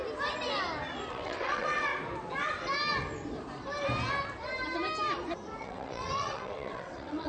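Young children's high-pitched voices, talking and calling out again and again, over the murmur of other visitors in a large indoor hall.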